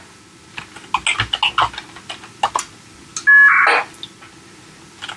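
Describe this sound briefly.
Computer keyboard typing short commands in quick runs of clicks.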